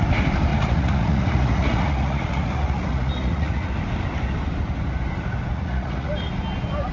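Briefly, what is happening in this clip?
Motorcycles riding past in a rally, their engines a steady low rumble.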